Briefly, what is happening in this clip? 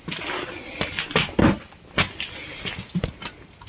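Scattered scuffs and knocks of a hiker's steps and gear on wet rock.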